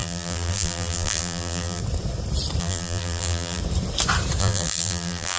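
Freshly lit campfire of dry straw and kindling burning in a steel fire ring: a low steady rush of flame with sharp crackles and pops now and then.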